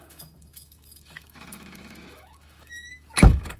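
A door squeaking briefly about three seconds in, then a loud thump as it shuts.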